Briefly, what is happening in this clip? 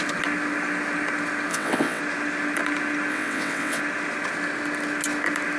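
Light, scattered clicks, about eight in all, over a faint steady hiss and hum: a Torx screwdriver working the small screws around a Jibo robot's screen, and hands handling its plastic shell.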